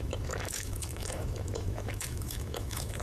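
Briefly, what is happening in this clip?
Close-miked ASMR eating of a spicy mutton curry by hand: chewing and biting the meat.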